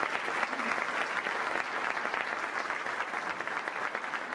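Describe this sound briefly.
Audience applauding.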